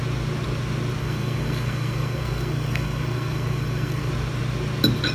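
A steady low hum, with one light clink of a fork against the ceramic noodle bowl near the end.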